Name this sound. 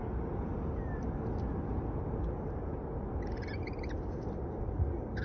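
birds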